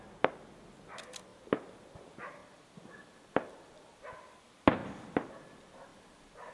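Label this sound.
fireworks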